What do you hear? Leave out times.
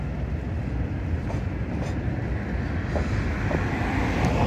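Container freight train's wagons rolling past on the rails.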